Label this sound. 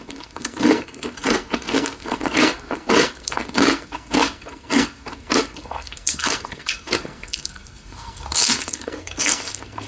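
chewing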